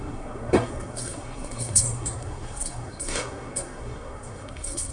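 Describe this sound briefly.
Scattered clinks and knocks of metal kitchenware, as a steel roti container and cooking tools are handled, about seven separate strikes over a low steady hum.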